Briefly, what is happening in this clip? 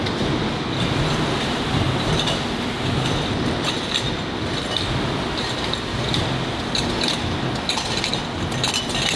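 Oil-filter production line running: a steady machine din with frequent sharp metallic clinks of steel filter canisters knocking together on the conveyors.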